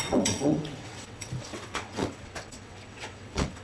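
Eating at the table: a handful of short clicks and knocks from chewing and metal spoons against dishes, the sharpest knock about three and a half seconds in. A brief faint voice comes at the start.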